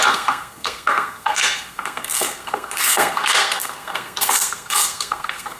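Factory air cleaner backing plate and filter assembly being worked loose by hand and pulled off a Harley-Davidson Twin Cam engine: a quick, irregular run of scrapes, rubbing and light knocks that stops near the end.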